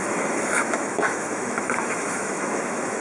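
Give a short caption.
Rotary cutter rolling along the edge of a quilting ruler, slicing through fabric on a cutting mat.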